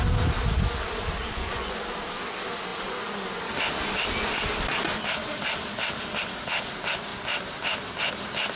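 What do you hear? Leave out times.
Honeybees buzzing around a hive entrance.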